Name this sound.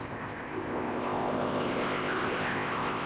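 vehicle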